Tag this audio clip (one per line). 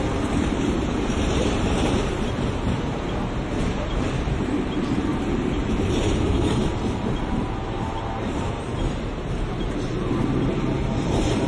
Binaural
Central
field-recording
Hong-Kong
traffic